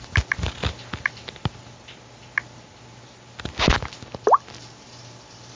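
Light taps on a phone's touchscreen keyboard while typing, a cluster of short clicks followed by a single tap. About two-thirds of the way in comes a louder thump, then a brief rising squeak.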